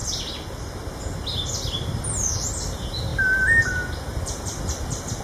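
Birds calling: quick high chirps and descending whistles repeated throughout, with one short lower warbling whistle about halfway through, over a low rumble of background noise.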